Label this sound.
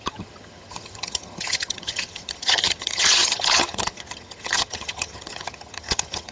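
card pack wrapper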